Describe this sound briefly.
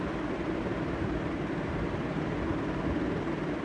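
Steady rushing background noise with a constant low hum.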